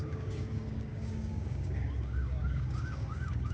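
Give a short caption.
Emergency vehicle siren: a slow falling wail that fades out.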